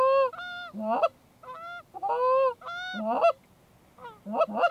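Canada geese honking: a string of two-note honks, some drawn out. There is a short lull about three and a half seconds in, then a quicker run of short honks near the end.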